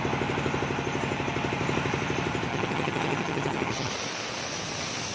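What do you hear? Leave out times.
Engine of a homemade circular sawmill running steadily.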